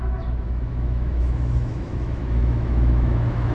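Road traffic noise: a motor vehicle going by, with a steady low rumble and a hiss that swells near the end.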